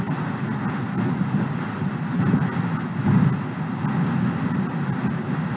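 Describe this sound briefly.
Steady low rumbling noise with no clear rhythm or pitch, swelling slightly now and then.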